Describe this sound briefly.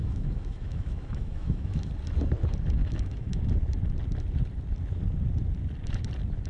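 Wind buffeting the microphone during an e-bike ride on a dirt trail, with many small clicks and rattles from the bike and its tyres over rough ground.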